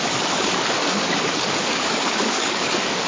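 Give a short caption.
Steady rushing of a fast-flowing river over rocks, its tone shifting slightly a few times.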